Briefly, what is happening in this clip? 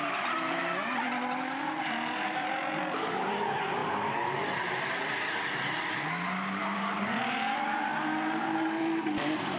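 Drift cars on track: several engines revving up and down, their pitches sweeping and overlapping, over steady tyre squeal and screech from cars sliding sideways.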